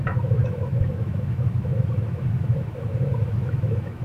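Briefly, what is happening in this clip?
Steady low background hum.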